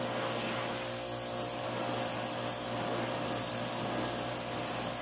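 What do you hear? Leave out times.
Pressure washer running steadily, its water jet spraying onto a window-type air conditioner's coil fins to clean them.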